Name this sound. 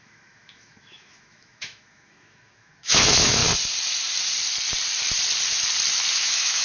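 frying fish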